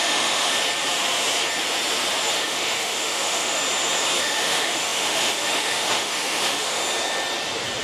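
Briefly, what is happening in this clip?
Dyson hair dryer running steadily.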